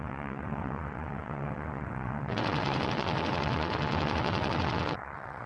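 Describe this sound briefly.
Propeller fighter's piston engine droning steadily, the sound dipping briefly a few times.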